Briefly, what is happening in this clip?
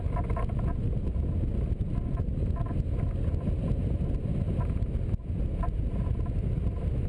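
Steady loud rush of airflow over a camera microphone mounted on a hang glider in flight, deep and continuous with a faint fluttering above it.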